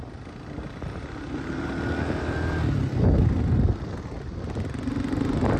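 Quad bike (ATV) engine running with a steady low rumble, with a brief louder burst about halfway through.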